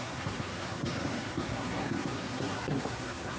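Hoofbeats of a cantering show jumper on sand arena footing, a string of dull thuds about every half second.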